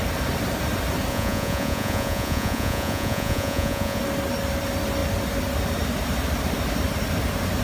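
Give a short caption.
Steady loud noise inside a C-130H Hercules cargo hold in flight with the rear ramp and cargo door open: the four Allison T56 turboprops running, mixed with air rushing past the open ramp. A steady whine-like tone runs through the noise.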